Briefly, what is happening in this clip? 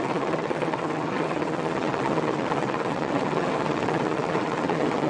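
Royal Navy Sea King search-and-rescue helicopter hovering low and close.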